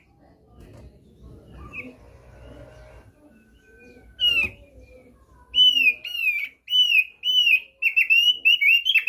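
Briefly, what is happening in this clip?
Thick-billed white-eye (opior paruh tebal) singing.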